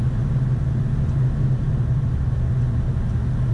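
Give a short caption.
A car's cabin at steady highway speed: a constant low drone from engine and tyres under a broad rush of road and wind noise, holding even throughout.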